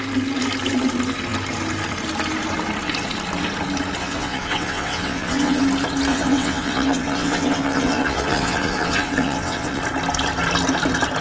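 Coffee poured in a steady stream from a bowl into the glass tank of a hot coffee urn, splashing into the coffee already in the tank.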